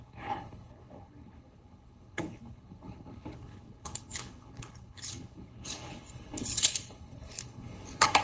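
Metal squeeze-handle scoop scraping filling out of a plastic food processor bowl, its spring handle clicking. A string of short, sharp scrapes and clicks that comes thick and fast from about three and a half seconds in.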